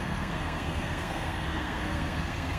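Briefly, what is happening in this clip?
Mobile crane's engine running steadily, a constant low rumble with a steady hum.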